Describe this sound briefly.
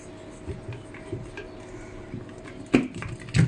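Spoon clinking against a glass blender jug and glass sugar bowl as sugar is tipped in.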